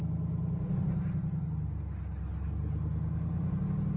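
Lifted Jeep Wrangler's engine running at low revs with a steady deep rumble as it crawls up a rock slab.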